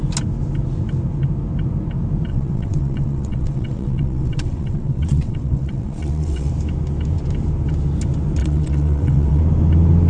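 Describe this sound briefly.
Mazda 6 sedan heard from inside the cabin as it pulls away.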